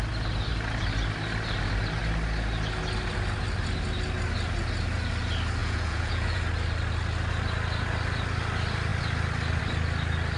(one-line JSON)
{"title": "Sucharskiego, Szczecin, Poland", "date": "2010-10-18 15:10:00", "description": "Sounds from three working excavators.", "latitude": "53.42", "longitude": "14.52", "altitude": "30", "timezone": "Europe/Warsaw"}